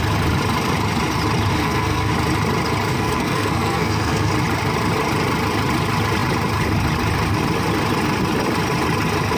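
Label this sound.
engine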